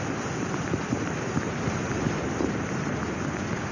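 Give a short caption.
Fast muddy floodwater rushing through a street: a loud, steady rush of water.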